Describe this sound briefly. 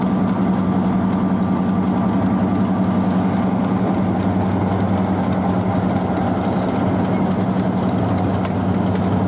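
Class 31 diesel-electric locomotive's English Electric 12SVT V12 diesel engine running steadily at low power soon after a cold start, with a deep, even hum.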